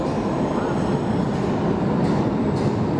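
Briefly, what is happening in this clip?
Three-car Lisbon Metro train running into the station and slowing to a stop: a steady rumble of wheels on rail.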